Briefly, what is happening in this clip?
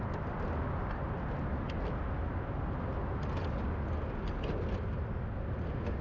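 Steady low rumble of wind and road noise from riding a bicycle through city traffic, with frequent small clicks and rattles.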